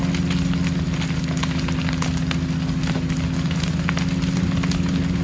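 A burning building crackles over a steady, loud engine hum. The hum stops abruptly at the end.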